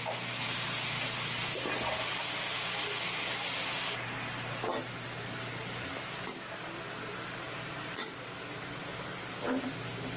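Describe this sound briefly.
Shredded chicken and vegetables (cabbage, carrots, green beans) sizzling as they are sautéed in a wok: a steady frying hiss.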